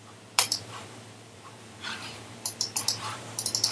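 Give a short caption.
Typing and clicking on a computer keyboard in irregular bursts.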